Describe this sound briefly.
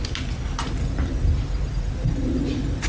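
Handling noise as a pump shotgun is lifted off its wooden display stands, turned around and set back down. It is a few short scrapes and rustles with a knock.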